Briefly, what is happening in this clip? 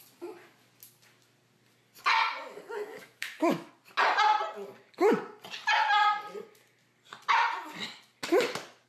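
Pug barking at its owner to demand food.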